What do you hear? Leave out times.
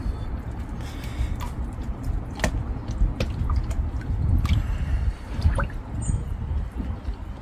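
A drain plunger on rods being pushed and pulled in a manhole chamber full of standing sewage water, sloshing and splashing the water, with scattered clicks and knocks. The drain downstream is blocked, so the chamber has filled up.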